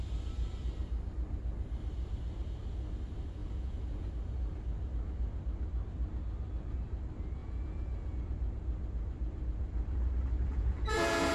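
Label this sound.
train horn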